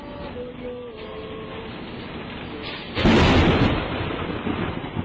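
Close thunderclap from a nearby lightning strike: a sudden, very loud crack about two and a half seconds in that rumbles away over the next couple of seconds, over a steady background hiss.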